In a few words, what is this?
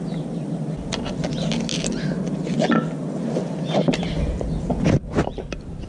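dog chew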